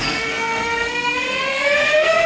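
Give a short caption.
Electric commuter train pulling away.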